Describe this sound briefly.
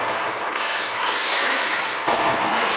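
Ice hockey play heard at rink-side: skate blades scraping and carving the ice in hissing surges, with sharp clicks and knocks of sticks and puck.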